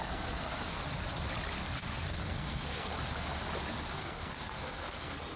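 River water pouring over a shallow submerged weir, a steady rushing hiss with a low rumble underneath.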